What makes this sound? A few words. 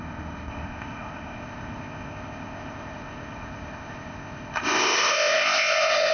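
drone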